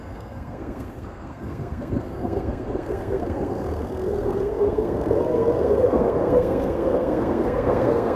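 A car approaching on the road, its tyre and engine noise growing steadily louder until it is close.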